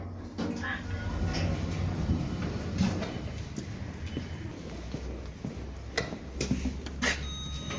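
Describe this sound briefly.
Footsteps and a string of knocks and clicks as someone walks between Otis Genesis lifts and the lift's sliding doors move, over a low steady hum.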